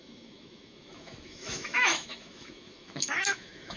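A cat calling out twice in a fight with another cat: a short call falling in pitch about two seconds in, then another a little over three seconds in.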